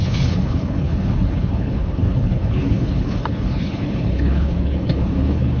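Car engine and road rumble heard from inside the cabin as a learner driver pulls away at a roundabout. A steadier low engine hum comes in about four seconds in.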